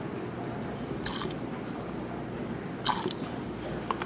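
Two short, soft rustling scrapes of gloved hands handling the soap pitcher and containers, about a second in and again about three seconds in, over faint room tone.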